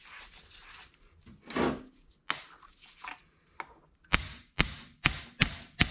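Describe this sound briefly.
Hand tools and small parts clicking and clattering at a Yamaha PW80's engine side cover during disassembly.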